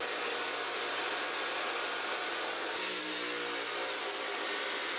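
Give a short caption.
Hercules abrasive chop saw cutting through metal tubing.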